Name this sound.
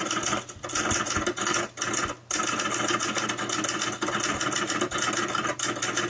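clatter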